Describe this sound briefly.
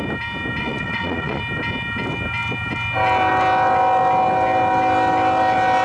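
Union Pacific intermodal train led by a GE C45ACCTE (ES44AC) locomotive sounding its air horn.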